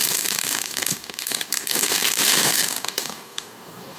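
Clear plastic wrapping crinkling and crackling as a small glass candle is pulled out of it by hand; the crinkling stops about three seconds in.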